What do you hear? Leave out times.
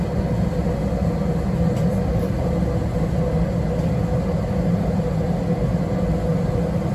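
Steady low rumble and hum inside a small narrow-gauge electric railcar standing at a station.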